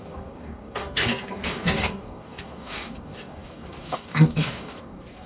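Acoustic guitar being handled and lifted: rubbing of the wooden body against clothing, with a few soft knocks, the loudest a low thud about four and a half seconds in.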